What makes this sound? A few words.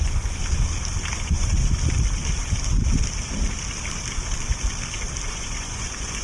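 wind noise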